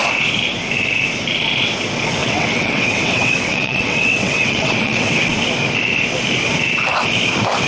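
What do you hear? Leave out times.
Night chorus of calling animals.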